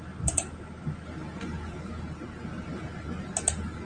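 Two computer mouse clicks, each a quick press-and-release pair, about half a second in and again near the end, over faint room tone.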